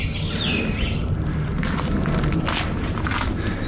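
Footsteps on a dirt path, a scatter of short scuffs and crunches, with birds chirping in the background.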